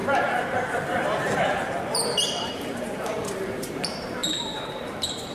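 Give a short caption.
Basketball game in a large gym: a ball dribbling on the hardwood court and footsteps, under steady crowd and player voices echoing in the hall.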